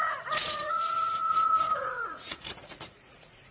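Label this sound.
rooster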